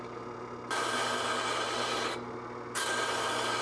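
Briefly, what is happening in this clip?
Bench disc sander running with a small wooden model-ship top pressed against the spinning disc in repeated passes, each pass a loud grinding rasp over the motor hum.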